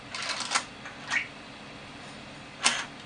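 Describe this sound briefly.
HP (Quantum-built) LTO-2 tape drive mechanism unloading its cartridge: a string of sharp mechanical clicks and clunks at irregular spacing as the tape is unthreaded.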